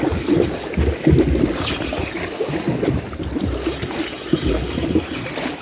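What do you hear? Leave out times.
River water lapping and splashing irregularly at the shoreline.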